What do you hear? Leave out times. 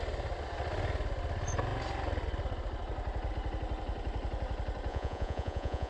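Honda Bros trail motorcycle's single-cylinder four-stroke engine running, heard close to the mud-covered rear wheel.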